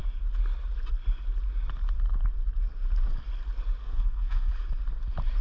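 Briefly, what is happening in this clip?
Wind buffeting a board-mounted camera's microphone in a steady low rumble, over water sloshing and lapping against a stand-up paddleboard, with occasional sharp splashes from the paddle and chop.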